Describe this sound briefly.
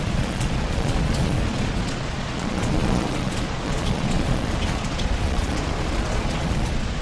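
Rainstorm setting in.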